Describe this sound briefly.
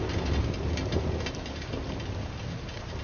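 Steady rain falling on a window.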